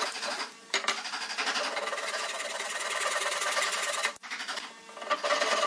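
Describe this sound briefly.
Woodworking tools in turn.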